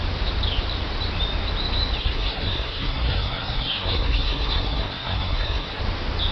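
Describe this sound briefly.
European robin singing: thin, high, quickly varied phrases of short chirps and slurred notes, over a steady low hum.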